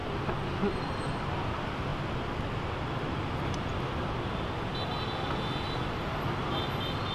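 Steady roar of busy city street traffic heard from above, with a few short horn toots in the second half.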